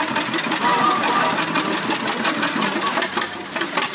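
Two-cylinder engine of a John Deere Model A tractor running as it drives slowly past, a steady run of exhaust pops with a few louder pops near the end.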